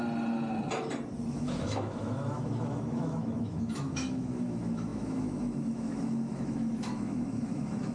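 Rail-mounted mining machine running with a steady droning hum, with several sharp metal clanks.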